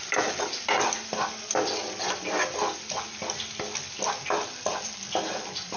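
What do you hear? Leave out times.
Wooden spatula stirring and scraping onion, ginger and garlic paste with ground spices as it fries in oil in a non-stick pan.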